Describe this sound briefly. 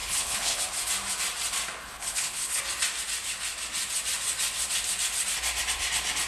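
Sandpaper rubbed by hand over an old wooden table rail in fast back-and-forth strokes, with a few short breaks.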